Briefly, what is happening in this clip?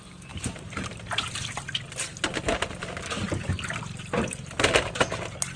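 Vegetables being washed by hand in a metal basin of water: splashing and sloshing, with water running and dripping off them back into the basin.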